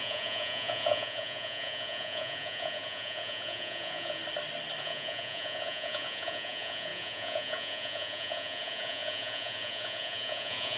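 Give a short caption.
Water running steadily from a bathroom tap into the sink, with a couple of small knocks.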